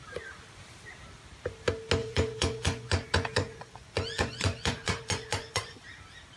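Repeated metal-on-metal tapping, about four or five ringing strikes half a second in two runs, then a louder short clatter near the end: a thin metal bar being tapped to knock out the rubber seal cap on top of a Tuff Torq hydrostatic transaxle.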